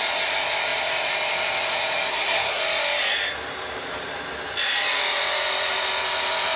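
Lathe-mounted tool post grinder grinding the friction face of a spinning truck clutch pressure plate: a steady high grinding hiss over the whine of the motors, as the face is resurfaced. About halfway through, the wheel comes off the metal for a second or so and only the running motors are heard, then it bites again.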